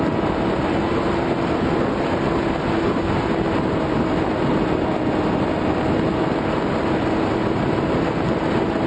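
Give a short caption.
Electric motor and propeller of an FPV model aircraft, heard through its onboard camera: a steady whining hum over a constant rush of wind.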